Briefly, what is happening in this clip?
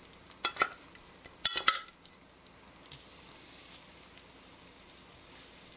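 Turmeric-and-flour-coated fish fillets sizzling in hot coconut oil in a frying pan: a steady hiss with a handful of sharp clicks as metal tongs lay the pieces in.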